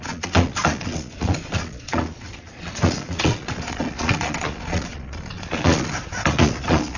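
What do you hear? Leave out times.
Irregular light metallic clicks and taps of a socket wrench working at the cylinder head of a small Honda XL70 engine, loosening the spark plug.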